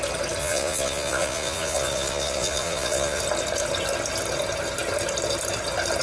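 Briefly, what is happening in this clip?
TOTO toilet tank refilling after a flush through its freshly cleaned fill valve: a steady rush of water running into the tank.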